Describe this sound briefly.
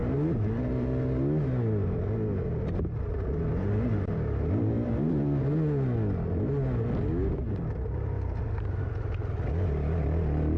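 Motocross dirt bike engine revving hard, its pitch climbing and dropping again and again as the bike accelerates through the gears and backs off.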